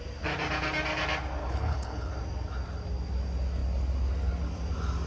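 Road traffic: a vehicle horn sounds for about a second near the start, over a steady low rumble of passing vehicles.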